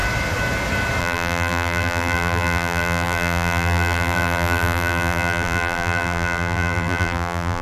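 Railroad crossing warning bell ringing steadily as the gates lift after a train has passed, cutting off about seven seconds in. Under it is a continuous low rumble of rail and road traffic.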